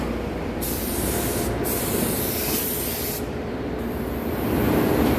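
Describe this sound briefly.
Compressed-air paint spray gun hissing steadily as a dark finish is sprayed onto a wooden desk, with short breaks in the hiss where the trigger is let off.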